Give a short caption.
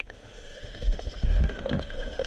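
Seawater splashing and sloshing over a waterproof action camera at the surface.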